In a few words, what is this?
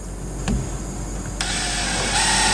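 cordless drill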